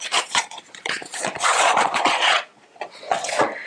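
Tarot cards being slid out of their box and handled: a run of light clicks and papery rubbing, with a longer rustle about one and a half seconds in and a shorter one near the end.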